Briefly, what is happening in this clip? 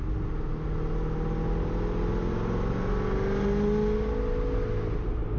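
2008 Corvette Z06's 7.0-litre LS7 V8 heard from inside the cabin on the move, its engine note climbing and dropping back several times as the car accelerates through the gears, over a steady road rumble.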